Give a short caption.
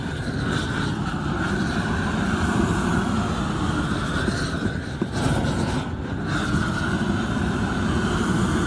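Propane roofing torch burning steadily, its flame heating and melting the back of a modified bitumen roll as it is rolled out. A loud, even rushing noise with only slight dips.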